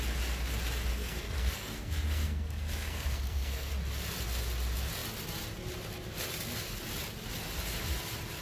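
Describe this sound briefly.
Storm-force wind and driving rain, a dense rushing noise.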